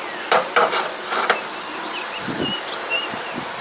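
A few light clicks and taps of a wrench handled at the outdoor unit's brass service valves, the loudest about half a second in. Faint short high chirps sound in the background through the second half.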